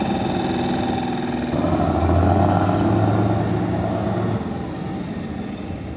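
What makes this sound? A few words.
diesel locomotive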